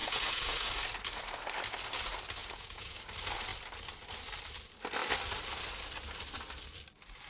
geldzählmaschine, direktmikrophonierung
Vorgang 03
soundmap nrw - sound in public spaces - in & outdoor nearfield recordings